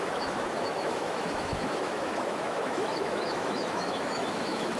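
Steady rushing of the upper Volga's fast current over a riffle, with small birds giving short, high chirps scattered through.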